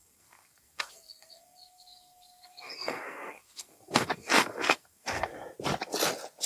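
Boots on soft, wet grass, then a digging spade driven into the turf: a run of short crunching cuts from about four seconds in.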